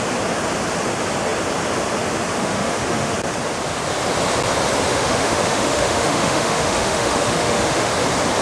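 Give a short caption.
Rushing water of a mountain stream and waterfall: a loud, steady rush that shifts abruptly in level and tone several times.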